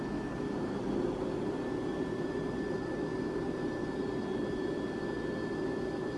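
Steady ambient rumble with a faint, even high whine running through it: the background hum of a kitchen, with no distinct events.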